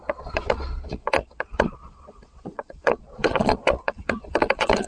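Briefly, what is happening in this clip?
Footsteps climbing stairs: a steady string of sharp knocks and scrapes, with denser scuffling bunches in places.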